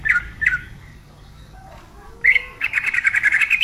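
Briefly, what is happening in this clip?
Caged green leafbird (cucak ijo) singing in rapid-fire bursts: a long, fast run of tightly spaced rough notes that climbs in pitch, a few single notes and a short pause.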